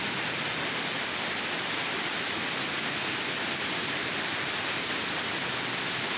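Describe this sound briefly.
A shallow rocky river rushing in rapids over boulders: a steady, unbroken white-water rush.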